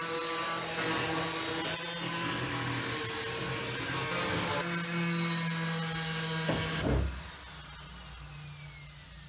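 Angle grinder with a thin cut-off wheel cutting into the steel floor pan, its pitch wavering as the wheel bites the metal. About seven seconds in it is switched off and spins down with a falling whine, and a couple of knocks follow near the end.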